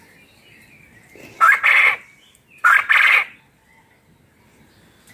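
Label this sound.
quail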